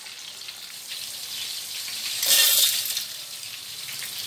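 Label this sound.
frying onions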